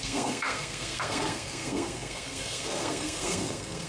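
Metal spatula stirring and scraping a dry onion, coconut and tomato masala in a metal kadhai, in repeated uneven strokes, over a light sizzle of the masala frying in oil.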